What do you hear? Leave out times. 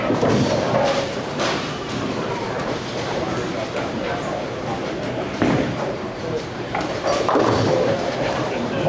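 Bowling alley sound: a steady murmur of many voices, broken several times by the thud and clatter of bowling balls and pins on the lanes, echoing in the large hall.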